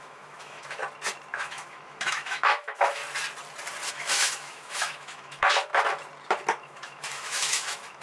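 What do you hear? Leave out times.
Hard plastic parts of a cordless stick vacuum cleaner being handled and fitted together, along with its packaging. Irregular clicks, knocks and sharp snaps, with short rustling bursts now and then.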